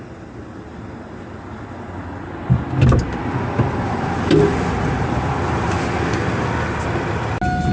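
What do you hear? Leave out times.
A motor vehicle engine running nearby.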